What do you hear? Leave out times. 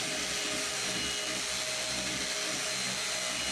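Stick vacuum cleaner running steadily, a constant motor whine over a rushing of air.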